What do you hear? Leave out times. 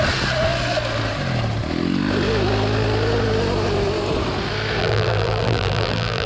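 Dirt bike motor running at speed on a motocross track.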